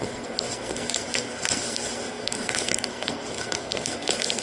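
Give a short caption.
Chex Mix Muddy Buddies snack bag crinkling as a hand handles it and reaches into it, with irregular sharp crackles.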